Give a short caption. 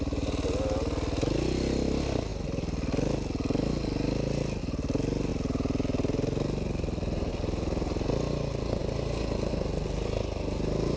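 Dirt bike engine running as it is ridden over a rough trail, its pitch rising and falling as the throttle is worked.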